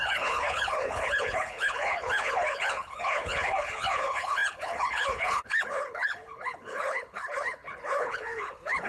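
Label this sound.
dogs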